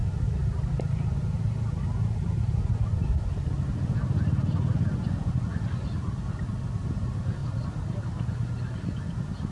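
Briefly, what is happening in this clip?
Steady low outdoor rumble.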